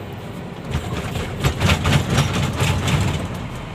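Truck engine and road noise heard from inside the cab while driving, with a louder stretch of low rumbling and rattling knocks from about one to three and a half seconds in.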